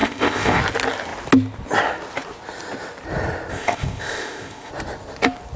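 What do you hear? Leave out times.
A man breathing hard as he handles a heavy log by hand, with boots scuffing on dirt and bark.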